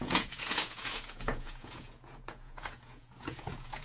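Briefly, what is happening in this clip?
Clear plastic wrapping on a sealed trading-card box being torn and crinkled off by hand.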